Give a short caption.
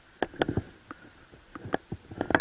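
Irregular clicks, knocks and scuffs of footsteps and handled gear on brick and stone rubble close to the camera, in uneven clusters with no steady rhythm.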